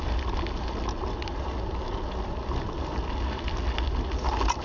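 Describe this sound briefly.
Mountain bike riding over a bumpy dirt forest trail, heard from a handlebar-mounted camera: steady wind rumble on the microphone with the rattle and clatter of the bike over the ground.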